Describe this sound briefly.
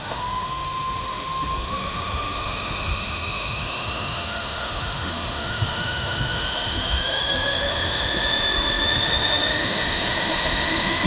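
Twin 70 mm electric ducted fans of an LX YF-23 Black Widow II RC jet being throttled up on the ground.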